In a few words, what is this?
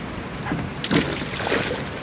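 rowboat oars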